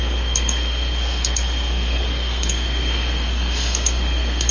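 Computer mouse button clicking five times, each a quick pair of clicks, as points of a line are placed while digitizing on a map. A steady low hum and a thin high-pitched tone run underneath.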